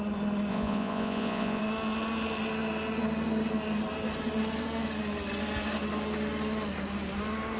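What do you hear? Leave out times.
Radio-controlled racing boat's CMB 26cc two-stroke petrol engine with tuned header and exhaust, running at speed with a steady high buzz whose pitch rises and falls a little as the boat runs across the water.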